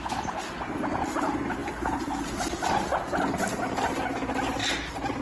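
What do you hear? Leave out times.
Guinea pigs scurrying and rustling through hay and fleece bedding, with many small scratchy clicks and soft squeaking.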